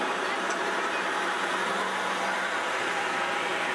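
Heavy lorry's diesel engine idling steadily, a constant low hum, with voices in the background.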